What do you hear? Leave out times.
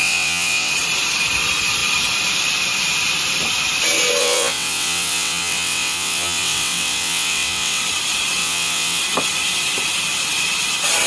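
Large vertical band saw running without cutting: a steady hiss with a faint high whine. A few short knocks of wood being handled on the saw table.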